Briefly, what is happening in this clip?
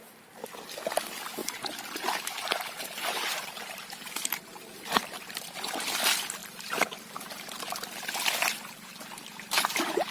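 Muddy irrigation water gushing and splashing through a gap cut in the earthen ridge of a flooded wheat plot, draining the excess water off. A few sharp knocks of the spade blade in the wet soil stand out over the water.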